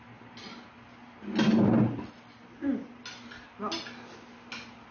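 Fork and spoon clinking against a ceramic dinner plate several times while eating, with a louder burst of noise about one and a half seconds in and a few short vocal sounds.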